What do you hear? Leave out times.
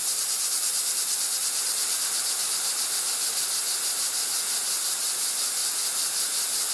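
Vacuum cleaner motor starting up, its whine rising in pitch.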